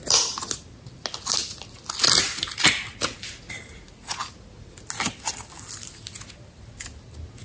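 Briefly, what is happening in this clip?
Soft clay being squeezed and pulled apart by hand, giving scattered sticky crackles and small pops.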